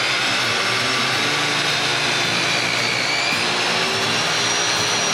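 Sliding compound miter saw running at full speed and cutting through a pressure-treated 4x6 beam, a steady, even motor whine throughout.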